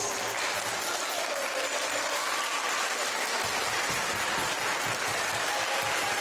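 A crowd of children and adults clapping their hands, a dense patter of claps. A steady high tone joins near the end.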